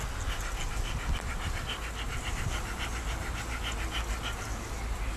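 Rapid, even panting breaths, about five a second, with a single sharp click about a second in.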